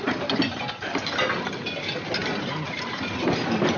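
Tableware clattering at a crowded supper: scattered clinks and knocks of plates, bowls and cutlery, with a low murmur of voices.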